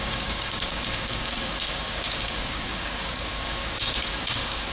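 Computer keyboard being typed at an irregular pace, soft keystrokes with a few sharper key presses about four seconds in.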